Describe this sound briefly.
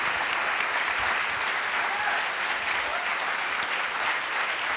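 A large audience applauding.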